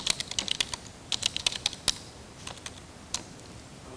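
Typing on a computer keyboard: a quick run of light keystrokes for about two seconds, then a few scattered key presses, as a line of text is entered.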